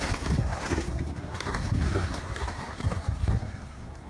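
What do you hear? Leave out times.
Small dogs running and splashing through shallow river water.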